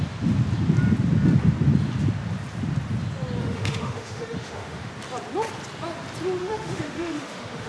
people in the terrasse, walkers in the street, lunch time
Sollefteå, Sweden